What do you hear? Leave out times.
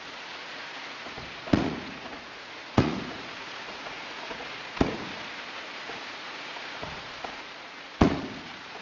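Aerial firework shells bursting.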